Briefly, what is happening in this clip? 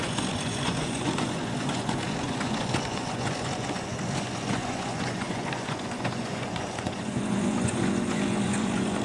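Märklin model trains running on the layout: a steady electric motor whir and the rumble of wheels on the track.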